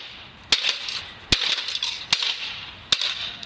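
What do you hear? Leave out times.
Baseball bat smashing an Xbox 360 console lying on asphalt.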